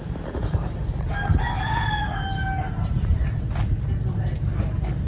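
A rooster crowing once, a single call of about a second and a half that falls slightly in pitch at its end, over a steady low rumble.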